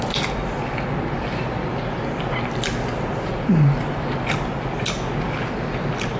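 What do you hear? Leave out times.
A person chewing food close to the microphone, with scattered sharp wet mouth clicks and smacks.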